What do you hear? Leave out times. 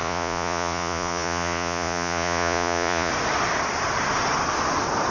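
Boeing 747 freighter jet engines: a loud, steady jet roar mixed with rushing noise.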